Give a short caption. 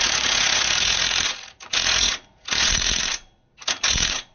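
Milwaukee Fuel cordless impact wrench hammering the axle nut onto the transmission output-shaft yoke: a few sharp metal clicks as the socket goes onto the nut.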